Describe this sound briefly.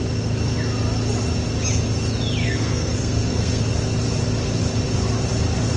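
Steady mechanical hum of a running machine, with a few short falling chirps over it.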